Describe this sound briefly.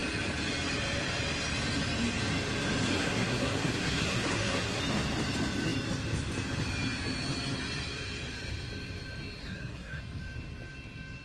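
Intermodal freight cars rolling past at speed.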